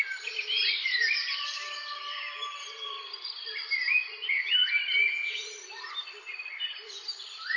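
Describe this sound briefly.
Spring morning birdsong: many songbirds singing and chirping at once, their calls overlapping, with a lower rapid chattering call joining in for long stretches.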